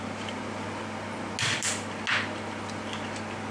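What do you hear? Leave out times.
Scattered light clicks and taps of small phone parts being handled: the metal bracket and motherboard lifted out of a Xiaomi Mi Note 10 and set down.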